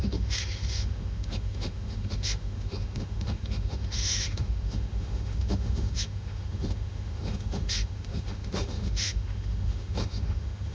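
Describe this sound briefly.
Glass dip pen nib scratching faintly across smooth paper as it writes in watercolour, in short strokes with gaps between them, over a low steady hum.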